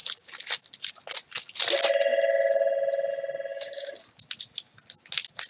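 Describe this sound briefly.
Crinkling and tearing of a trading-card pack wrapper and plastic card sleeves being handled, in quick dense crackles.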